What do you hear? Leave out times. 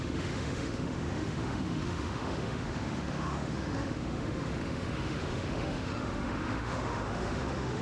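Several dirt bike engines revving up and down over one another as riders work their bikes up a steep, rutted hill climb. The camera rider's own engine is close by.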